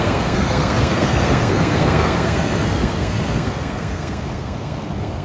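Ocean surf breaking on a sandy beach and shoreline rocks, a steady rush that swells about midway and then eases.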